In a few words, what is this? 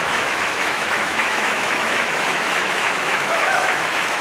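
audience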